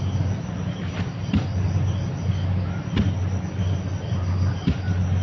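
A digging tool striking the ground in slow, even blows, three in all, about a second and a half apart, over a steady low hum.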